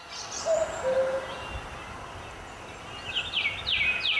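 Birds singing in woodland: two low whistled notes, the second a little lower, about a second in, then a quick run of high descending notes near the end, over faint background hiss.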